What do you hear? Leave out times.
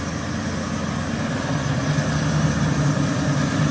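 Toyota LandCruiser VDJ76's 4.5-litre turbo-diesel V8 running at low revs as the truck crawls over rough off-road ground, with a few short knocks.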